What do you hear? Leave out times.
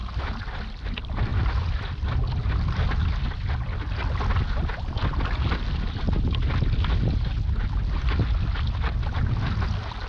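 Water splashing and lapping against a moving stand-up paddleboard on choppy sea.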